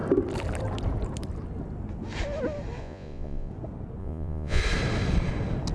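Close-up wet mouth sounds heard from inside the mouth: sticky clicks of lips and saliva in the first second and a half, a brief gulp-like sound near the middle, and a louder rush of noise about five seconds in, over a low steady rumble.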